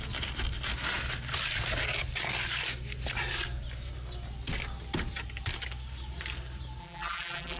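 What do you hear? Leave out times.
Trowel scraping and spreading cement plaster over a wall patch in irregular strokes.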